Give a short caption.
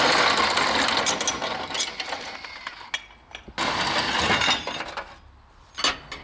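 Work on a wrecked car's metal bodywork.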